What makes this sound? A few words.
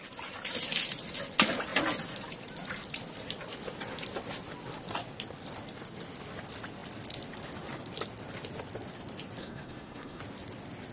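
water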